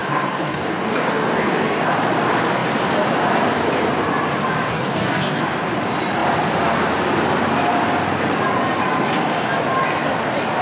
Soundscapes > Urban
A massive crowd of people marching through Portland as part of the No Kings protests across the US in response to the abhorrent policies of the christofascist trump administration.
crowd, people, field-recording, urban, fuck-trump, cheer, city, outside, protest, ambience, loud, abolish-ice, demonstration, noise